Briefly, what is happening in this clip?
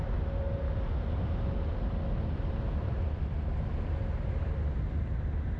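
Steady, loud vehicle road noise.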